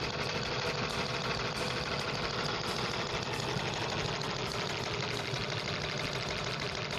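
A homemade single-cylinder four-stroke overhead-valve gasoline model engine with a 1-inch bore, running steadily with a fast, even beat.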